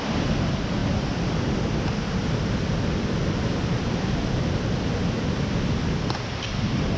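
Linville Falls' whitewater pouring between boulders into a narrow rock gorge: a steady, loud rush of falling water.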